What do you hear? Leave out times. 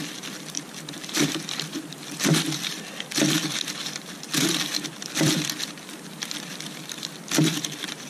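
Dry birch bark and thin twigs crinkling and crackling under hands as a tinder bundle is packed.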